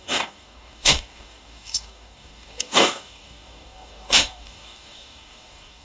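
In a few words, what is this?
shovel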